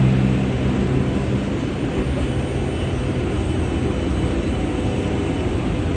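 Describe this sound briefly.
Steady road traffic noise on a busy city street.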